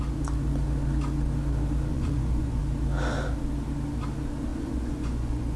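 A steady low hum, with a few faint scattered ticks and a short hiss about three seconds in.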